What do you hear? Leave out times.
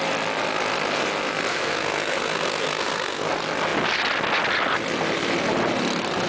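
A field of dirt-oval racing karts with Briggs & Stratton Animal single-cylinder four-stroke engines racing around the track, many engines running at once, their pitch rising and falling as they lift and accelerate through the turns.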